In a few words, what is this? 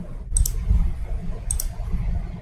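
computer mouse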